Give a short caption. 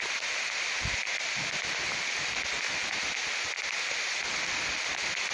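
Steady rain falling: an even hiss with many sharp, irregular drop impacts close by.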